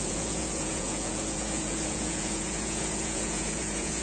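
Tractor-driven groundnut thresher running under load, with the Mahindra 585 DI tractor's diesel engine driving it. It makes a steady, unvarying machine drone with no change in speed.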